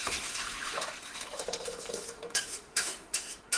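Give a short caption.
Thick sauce pouring from a stainless steel saucepan into a tall steel pot.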